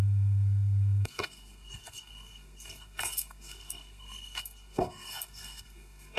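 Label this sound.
hum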